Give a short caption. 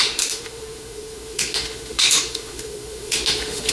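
Ratcheting torque wrench clicking on the valve body bolts of a 700R4/4L60 transmission as they are checked to torque spec: scattered sharp metallic clicks, some in quick clusters of two or three, over a steady low hum.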